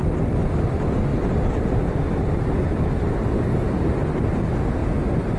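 Steady wind rush buffeting a camera microphone mounted on the outside of a car at highway speed, over the low rumble of tyres on the road.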